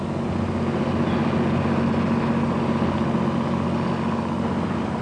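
A fishing boat's inboard engine running steadily at speed, with water rushing along the hull; it grows a little louder through the middle and eases off slightly near the end.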